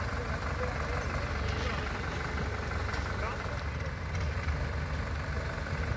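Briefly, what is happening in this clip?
Farm tractors' diesel engines running at low revs in a convoy, a steady low rumble, with indistinct voices mixed in.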